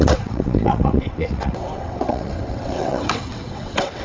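Skateboard on concrete: a sharp clack of the board just after the start, then the wheels rolling with a low rumble. There is another click a little after three seconds and a loud crack at the very end.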